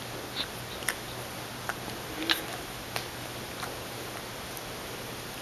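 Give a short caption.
Calico cat licking and grooming a rabbit's head.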